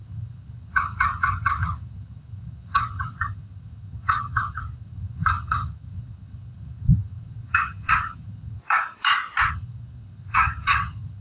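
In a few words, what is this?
mallet and chisel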